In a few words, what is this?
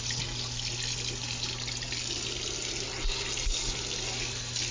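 water tap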